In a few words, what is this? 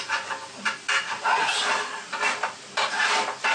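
clatter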